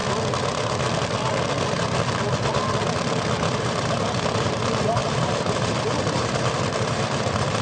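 Steady engine noise with a crowd's chatter mixed in.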